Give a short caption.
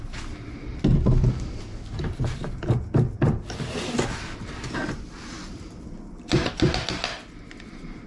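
Cordless drill boring a 35 mm hinge cup hole through a hinge drilling jig into a cabinet door.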